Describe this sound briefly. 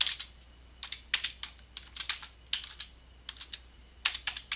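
Computer keyboard typing in irregular runs of keystrokes with short pauses between them.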